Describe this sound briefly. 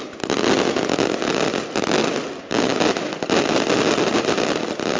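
Daylight fireworks: aerial shells bursting overhead in a rapid, almost unbroken barrage of loud bangs, with only brief lulls between volleys.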